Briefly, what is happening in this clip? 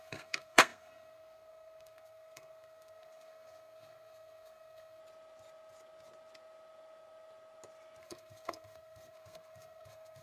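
Small screwdriver clicking and ticking against a model locomotive's electric motor as its screws are driven in.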